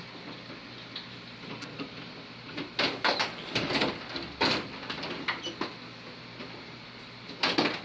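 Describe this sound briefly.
Carrom Super Stick dome hockey table in play: the plastic puck and rod-driven players clacking and the control rods sliding and spinning, in irregular sharp knocks that come in clusters.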